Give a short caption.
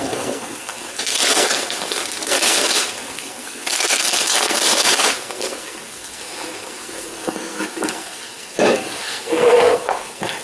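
Power AirFryer XL's basket being pulled out of the fryer, with scraping and rustling handling noises.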